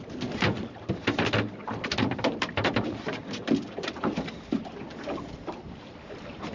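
Irregular knocks and splashes of water slapping against the hull of a drifting fishing boat, over a steady rushing noise.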